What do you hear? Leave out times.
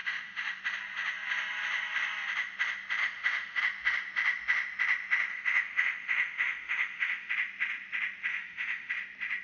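N scale model train running past, a 4-6-6-4 steam locomotive and RS-1 diesel hauling ore cars.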